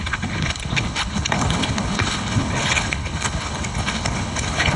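Plastic wheels of children's quad roller skates rolling over rough asphalt: a low, gritty rumble with scattered clicks, and one sharp click about two seconds in.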